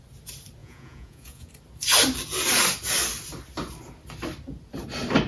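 Painter's tape (FrogTape) being pulled off its roll in a series of ripping strokes, the longest about two seconds in and shorter ones toward the end.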